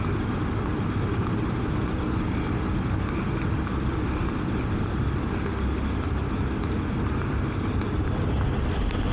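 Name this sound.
ambience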